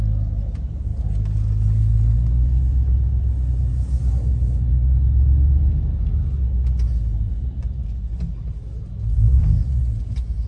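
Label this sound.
car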